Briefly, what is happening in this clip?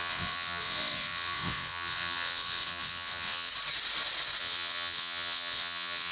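Masala-coated boiled egg halves sizzling in hot oil on a dosa tawa.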